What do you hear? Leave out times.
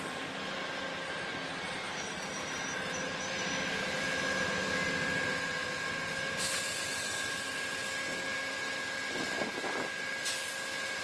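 Amtrak Superliner passenger train rolling past.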